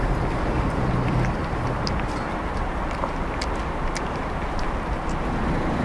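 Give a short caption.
Domestic cat chewing cat food.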